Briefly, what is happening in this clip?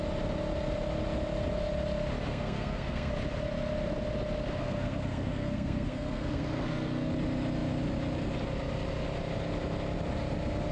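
Honda Rebel 500's 471 cc parallel-twin engine running steadily under way at cruising speed, with wind and road rush.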